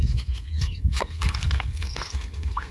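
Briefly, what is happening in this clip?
Knife cutting and hands working raw alligator hide and meat: scattered short clicks, scrapes and wet handling noises.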